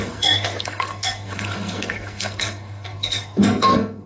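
Metal spoon knocking and clinking against a steel cooking pot while stirring a thin chicken and potato curry, a run of sharp clicks with a ringing tone, the loudest knocks near the end.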